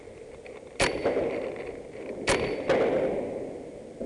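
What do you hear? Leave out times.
Paintball markers firing.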